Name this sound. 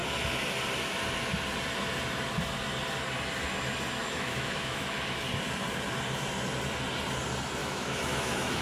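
motor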